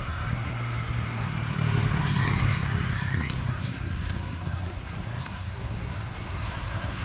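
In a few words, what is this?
vehicle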